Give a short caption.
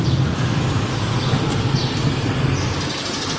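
Outdoor urban background noise.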